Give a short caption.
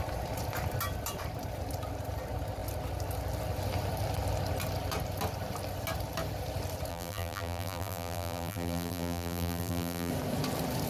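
Mussel-and-egg omelette (hoi tod) sizzling steadily in oil on a giant flat metal pan. Metal spatulas scrape and clack against the pan many times as the food is turned.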